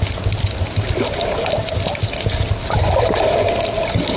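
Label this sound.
water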